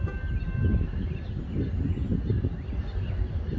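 Birds chirping over an uneven low rumble, with a faint steady high tone that stops about half a second in. A freight train is still far off down the line.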